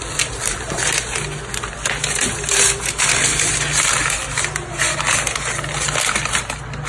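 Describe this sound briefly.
Paper bag and newspaper rustling and crinkling irregularly as a Maltese puppy moves about under the bag.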